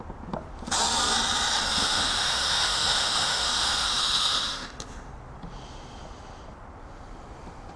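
Cordless drill-driver running steadily for about four seconds with a high motor whine, backing out a screw from an EV charger's housing; fainter, shorter whirs follow near the end.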